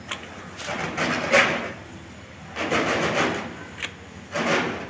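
Hands working a plastic wheel cover onto a car's steel wheel: repeated rubbing and scraping swells, each about a second long, with a few light clicks.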